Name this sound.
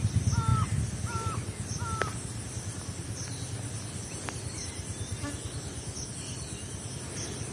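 bird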